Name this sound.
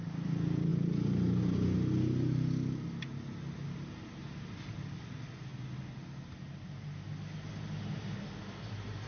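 vehicle engine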